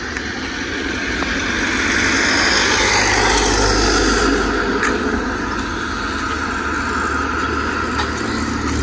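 A car driving past on the road: its tyre and engine noise swells to a peak about three and a half seconds in and then fades. A second vehicle's engine rumble rises again near the end.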